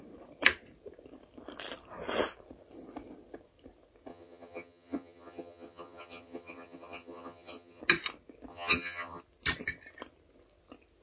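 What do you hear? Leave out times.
Close-miked eating of spaghetti with fried forest mushrooms: quiet chewing and wet mouth clicks and smacks, scattered unevenly.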